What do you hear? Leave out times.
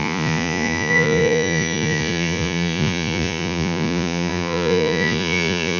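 Trenitalia Intercity coaches rolling slowly along the platform: a steady rumble of wheels on the rails.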